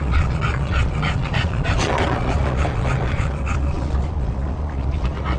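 Bulldog panting, quick and rhythmic, with a louder burst about two seconds in.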